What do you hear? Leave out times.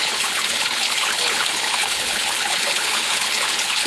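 Steady rush of running water, like a stream or water feature.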